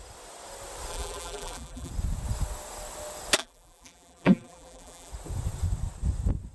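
Wind buffeting the microphone, broken about halfway through by a crossbow shot: a sharp crack, then a second, louder sharp thwack just under a second later, before the wind noise comes back.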